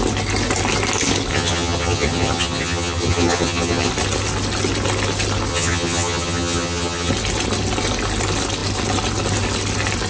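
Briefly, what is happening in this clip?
Chicken and coconut-cream curry simmering in a pan, a faint steady bubbling of liquid.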